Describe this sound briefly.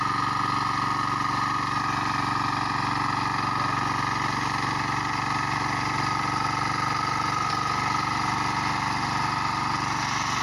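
Hand tractor (kuliglig) engine running steadily under load as its cage wheels churn through rice-paddy mud, with a constant drone and a strong steady whine.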